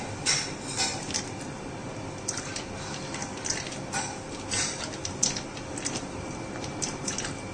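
Steel spoon stirring and scraping in a plastic strainer full of frothy wood-apple juice, with irregular clicks and scrapes, as the juice is pushed through to hold back the seeds.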